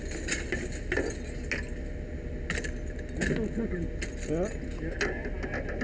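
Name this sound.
fire apparatus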